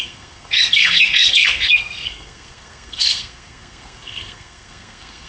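Common mynas calling: a quick run of about six loud calls about a second in, then single calls near the middle and near the end.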